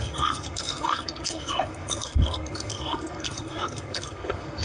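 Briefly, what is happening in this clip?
Close-miked chewing of a mouthful of wet, mashed baked clay: an irregular, steady run of small crunches and moist crackles.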